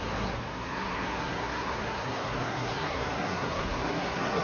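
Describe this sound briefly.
Street traffic noise with wind rumbling on the camcorder microphone and cars swelling past.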